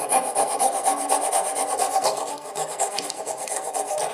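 Fret saw cutting through wood with quick, even back-and-forth strokes, sawing out the waste of a bridle joint.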